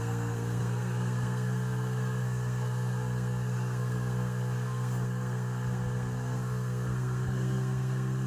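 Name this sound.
outboard motor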